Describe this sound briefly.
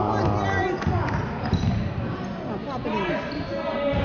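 A basketball bouncing repeatedly on a hardwood gym floor during play, under steady overlapping talk and calls from players and spectators.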